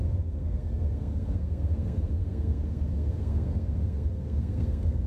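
Steady low rumble of a vehicle driving on the highway, heard from inside it: engine and tyre noise.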